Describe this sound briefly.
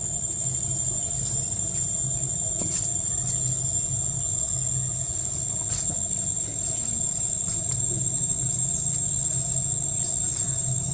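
Insects singing in one steady, unbroken high-pitched drone, over a faint low hum.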